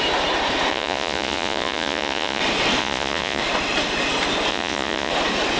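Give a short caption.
Conrail freight cars rolling past close by, steel wheels running on the rails in a steady, continuous rumble.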